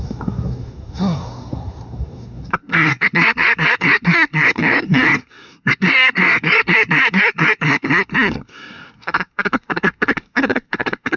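Duck call blown in three long runs of rapid, evenly spaced quacking notes, about eight a second, with short breaks between runs. It is feed-chatter calling to draw ducks in to hunters.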